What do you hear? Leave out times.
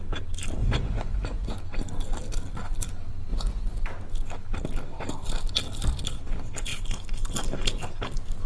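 Biting into and chewing crispy Korean fried food (twigim), a dense run of crisp crunches.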